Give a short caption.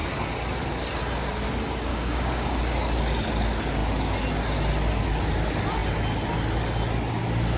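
Street traffic.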